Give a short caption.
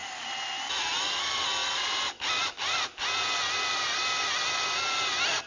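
Cordless drill on a slow setting boring a head stud hole into an aluminum 4B11 engine block through a drill guide bushing.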